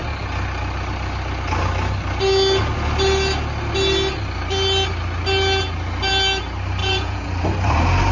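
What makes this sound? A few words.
backhoe loader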